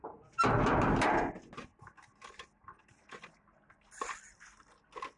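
A rusty sheet-steel farm gate rattling and scraping loudly for under a second, about half a second in, as it is swung open. Scattered faint clicks and knocks follow.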